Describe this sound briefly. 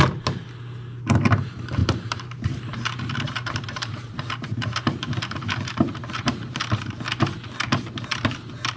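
A screwdriver working the mounting screws of a plastic old-work electrical box set in drywall, a dense run of small clicks and scrapes, mixed with handling of the cable and hand tools at the box. A steady low hum lies underneath.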